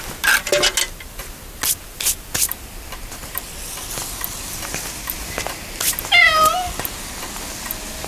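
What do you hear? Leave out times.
A long run of knocks and scrapes as plaster is picked and broken off a wall.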